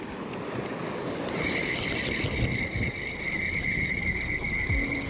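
Spinning reel cranked fast on a retrieve, its gears giving a steady high whine from about a second in until just before the end, over a wash of wind and surf.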